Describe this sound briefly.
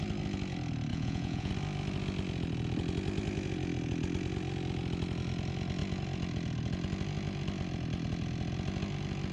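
Husqvarna 576 XP two-stroke chainsaw running at high revs, cutting wood, its engine pitch wavering slightly under load.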